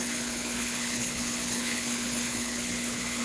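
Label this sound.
hose sprayer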